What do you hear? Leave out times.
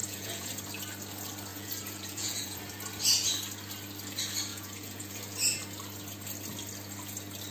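Aquarium filter or pump running: a steady low hum with water trickling and a couple of brief soft splashes.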